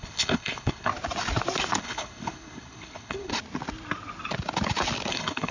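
Footsteps crunching in dry snow, with irregular sharp crunches and clicks and a run of short squeaky tones about halfway through.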